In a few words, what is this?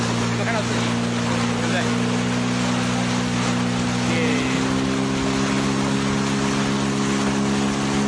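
outboard motor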